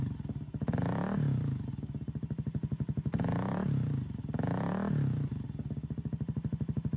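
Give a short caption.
Kawasaki KLR 250 single-cylinder four-stroke engine through an aftermarket Cobra exhaust.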